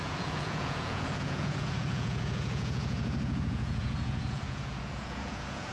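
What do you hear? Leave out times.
Shipyard and harbour ambience heard from a distance.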